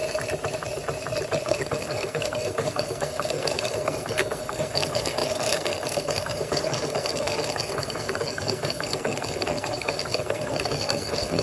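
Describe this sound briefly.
Märklin 16051 live-steam model engine, a two-cylinder compound, running steadily: a fast, even mechanical clatter from its cylinders and crank, with a steady tone underneath.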